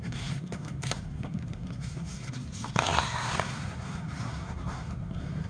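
A sheet of paper being slid and rustled by hand, with a few soft clicks about half a second in and one longer rustle about three seconds in, over a low steady hum.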